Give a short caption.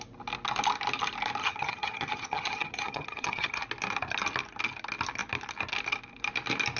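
Ice cubes clinking and rattling in a plastic cup as a spoon stirs powdered electrolyte drink mix into ice water.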